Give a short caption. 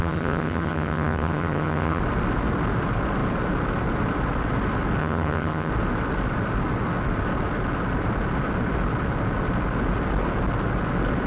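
Steady engine and tyre noise of a car driving on a highway, heard from inside the cabin through a dashcam's microphone.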